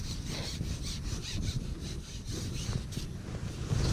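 Carbon match-fishing pole being shipped back by hand, rubbing in quick rhythmic scratchy strokes, with one dull knock near the end.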